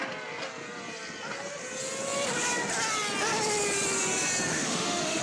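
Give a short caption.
2012 Formula 1 cars' 2.4-litre V8 engines at high revs, more than one car heard at once, their notes stepping down through downshifts and climbing again through the bends.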